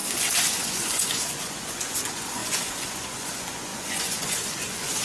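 Leaves and branches rustling and crackling in irregular bursts as someone climbs a tree, with one sharp click a little under a second in.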